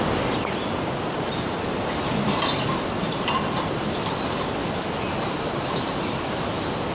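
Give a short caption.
Outdoor woodland ambience.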